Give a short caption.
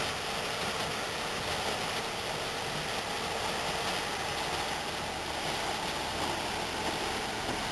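Claas Lexion 630 combine harvester running under load while harvesting sunflowers: a steady engine and threshing drone with a constant whine over it, growing gradually louder as the machine comes closer.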